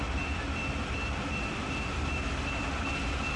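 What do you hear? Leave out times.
Diesel-hauled BNSF freight train approaching and passing: the locomotive's engine drone grows louder throughout.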